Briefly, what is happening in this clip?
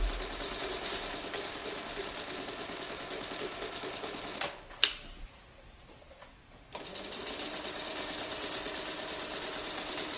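A small machine running with a fast, steady rattle.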